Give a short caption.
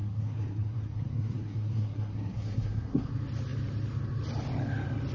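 A tractor engine running steadily, a low even hum.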